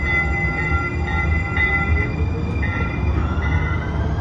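Siemens S700 light rail train moving out along the platform: a low rumble with high steady tones that come and go, and an electric whine that rises in pitch from about three seconds in as the train gathers speed.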